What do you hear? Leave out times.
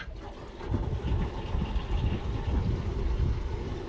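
Wind buffeting the microphone and water slapping against a boat's hull.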